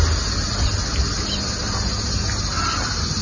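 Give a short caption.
Steady high-pitched insect chorus in the trees.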